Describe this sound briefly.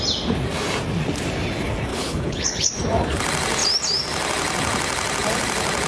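Wild birds chirping.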